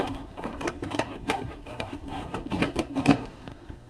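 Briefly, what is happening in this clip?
Screwdriver backing out the small screws of a wall switch's cover plate and mounting strap.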